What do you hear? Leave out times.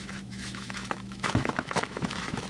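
A crumbly powder block being cut through with a knife: soft crackling and crunching as it breaks up and the powder pours down.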